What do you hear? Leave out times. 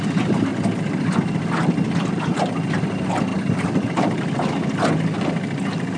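Small boat's motor running steadily at low speed, a continuous low hum.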